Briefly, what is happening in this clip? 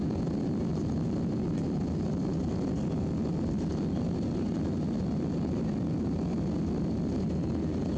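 Steady cabin noise of a jet airliner in flight: engine and airflow rumble heard from inside the cabin, with a faint steady high whine above it.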